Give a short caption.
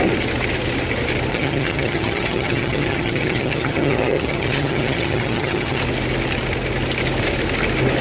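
Steady wet-road and engine noise heard from inside a car on a highway in rain, with a constant low hum.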